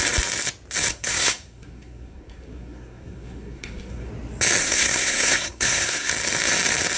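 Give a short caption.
Stick-welding arc from an E6013 rod fed by three 12-volt batteries in series, crackling and sizzling.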